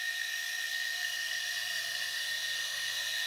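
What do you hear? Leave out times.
Electric Jetmatic shallow-well jet pump running with a loud, steady, high-pitched whine. The owner thinks it is likely just worn bearings.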